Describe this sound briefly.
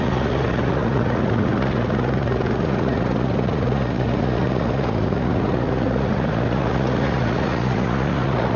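Helicopter running steadily, its rotor and turbine making a loud, even drone with a thin high whine over it.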